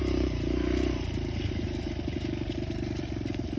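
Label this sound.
dirt bike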